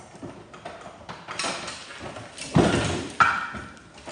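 A CRT monitor's circuit board and its metal frame being tugged and wiggled, rattling, scraping and knocking, with the loudest knocks about three seconds in and near the end. The board will not slide out because it is still held by a couple of screws.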